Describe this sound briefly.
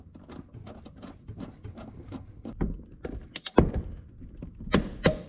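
Irregular metal clicks and knocks from a car's intermediate steering shaft being joined to the U-joint yoke of the upper shaft, with its pinch bolt being put in and tightened.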